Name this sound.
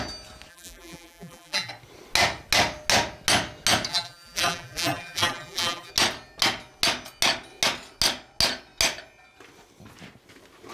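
hammer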